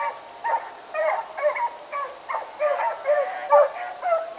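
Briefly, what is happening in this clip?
Pack of rabbit hounds baying nonstop on a running rabbit's trail, several voices overlapping in a steady stream of short calls: the dogs are in full chase.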